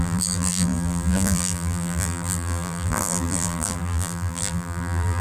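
Nails and a screw from a magnet-fishing haul clicking and clinking against each other and the magnet. There are half a dozen separate metallic clicks, the sharpest about three seconds in.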